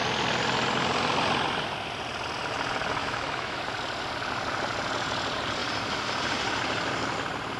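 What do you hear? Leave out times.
Diesel locomotive hauling a train of tank wagons approaching along the line and running past, its engine and wheel noise growing steadily louder.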